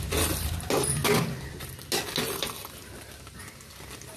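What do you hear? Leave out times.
Metal spoon stirring thick potato and brinjal gravy curry in a metal pan.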